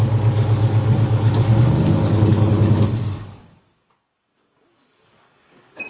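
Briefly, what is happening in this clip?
Built 350 (bored to 355) small-block Chevy V8 with headers idling high on a cold engine, with an even pulsing exhaust note.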